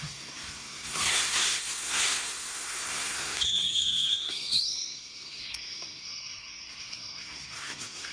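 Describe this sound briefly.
Megabanger Wild Geese stick rockets launching with two hissing whooshes.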